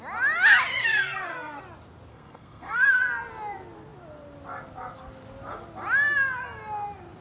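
Cats yowling at each other as they square off: three long drawn-out calls, each rising and then sliding down, with a low wail between them. The first call is the loudest.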